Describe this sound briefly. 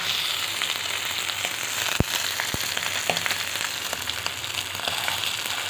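Spice-coated fish shallow-frying in hot oil in a nonstick frying pan, sizzling steadily. A few sharp pops stand out.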